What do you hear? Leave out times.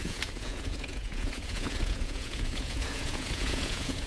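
Mountain bike descending rough, leaf-covered singletrack, heard from a camera on the bike: heavy wind buffeting on the microphone, with constant rattling and knocks from the tyres, chain and frame over rocks and roots.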